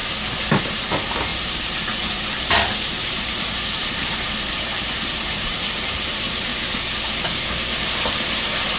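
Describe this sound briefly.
Chicken frying in hot oil in a deep pot, a steady sizzle throughout.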